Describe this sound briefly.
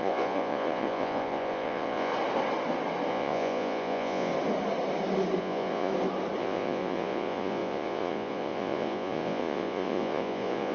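Hankyu Kyo-train running through the tunnel, the steady rumble of wheels on rails heard from inside the car.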